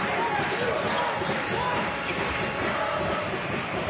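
Live sound of an indoor basketball game: a ball bouncing on the hardwood court over steady crowd noise and background voices in a large hall.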